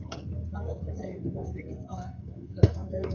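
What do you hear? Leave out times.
Small clicks and rustles of thin insulated wires being handled and twisted together by hand.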